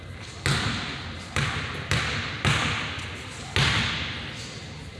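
Basketball bouncing on a hardwood gym floor: five separate thuds at uneven intervals, each echoing in the large hall.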